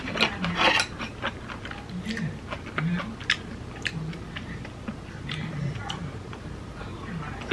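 Chopsticks and a wooden spoon clicking and scraping against a plastic plate while eating fried rice, with chewing. Light, irregular clicks, busiest about half a second to half a second in.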